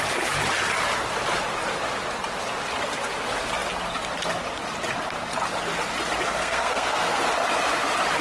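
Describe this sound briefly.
Floodwater running through a street: a steady rushing of moving water.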